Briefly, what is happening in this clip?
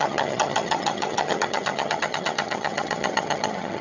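Excavator-mounted hydraulic breaker hammering rock.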